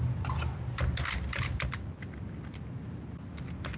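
Computer keyboard typing: a quick run of keystrokes in the first half, then a couple of faint clicks near the end.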